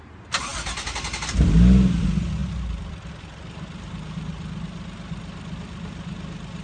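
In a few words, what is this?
car engine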